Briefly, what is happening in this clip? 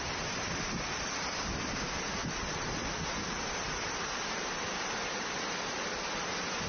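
Steady rush of a large, high waterfall, with a few brief low buffets of wind on the microphone.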